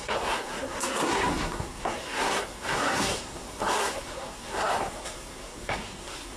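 Chopped vegetables and meat being scraped by hand off a plastic cutting board into a multicooker's bowl: a series of short scrapes and light knocks, about one a second, stopping about five and a half seconds in.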